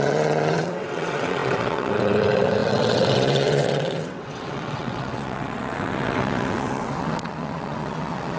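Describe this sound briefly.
Chevrolet C5 Corvette V8 revved again and again as it pulls away and drives past, its engine note rising and falling several times.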